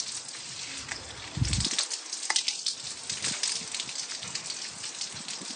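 Soapy wash mitt being wiped and squeezed over a motorcycle's wet paintwork, with water running and dripping. There is a dull thump about a second in.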